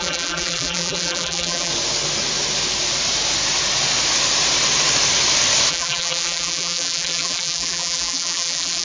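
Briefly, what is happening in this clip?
N-gauge model train (Greenmax Keikyu New 1000 series) running on TOMIX superelevated track: a steady hissing rattle of small wheels on the rails with a fast run of clicks.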